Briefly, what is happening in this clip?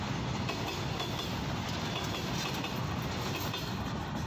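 Freight train of covered goods wagons passing close at speed: a loud, steady rumble and rattle of wheels and wagon bodies on the track.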